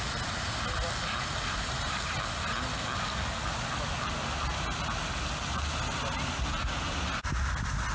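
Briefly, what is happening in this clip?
Park ambience beside a duck pond.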